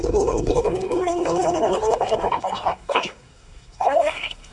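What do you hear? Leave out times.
Guinea pigs vocalizing.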